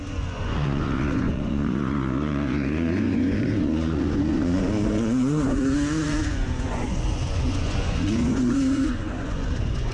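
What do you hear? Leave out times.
Off-road racing motorcycle engine revving up and down over and over, its pitch rising and falling with the throttle, over a steady rush of noise.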